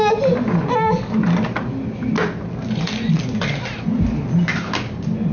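A baby's high-pitched wavering vocal squeal, about a second long, followed by a shorter one. After that come scattered light clicks and knocks of a plastic toy telephone being handled, with a louder clatter near the end.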